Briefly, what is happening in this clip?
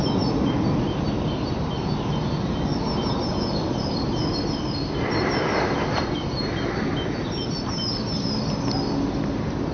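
Small birds chirping repeatedly in quick high phrases over a steady low background rumble.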